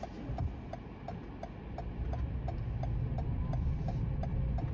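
Car's turn-signal indicator ticking evenly at about three ticks a second, heard from inside the cabin. Low engine and road noise swells from about two seconds in as the car pulls away from the light and turns right.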